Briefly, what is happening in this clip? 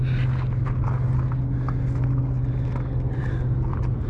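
Sharp metal clinks and knocks from hands working at a road train trailer's rear fittings.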